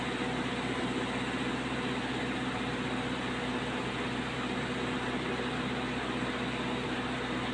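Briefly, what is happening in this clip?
Diesel generator set in a soundproof canopy running steadily just after starting, an even engine hum that does not change.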